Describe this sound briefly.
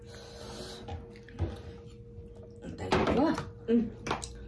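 People eating noodle soup: noodles being slurped, with forks and spoons clinking and scraping against the bowls in short sharp strikes, over a faint steady hum.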